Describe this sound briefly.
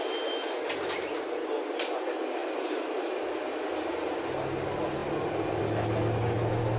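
Bonluck JXK6120L-NGV-01 city bus's natural-gas engine heard from inside the cabin over steady cabin noise.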